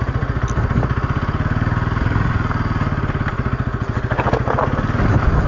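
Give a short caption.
Motorcycle engine running steadily at low speed while riding over a rocky, broken off-road track.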